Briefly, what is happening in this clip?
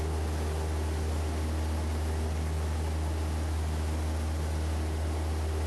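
Cessna 172's piston engine and propeller running steadily at climb power, a loud, even drone heard from inside the cabin as the plane climbs out after takeoff.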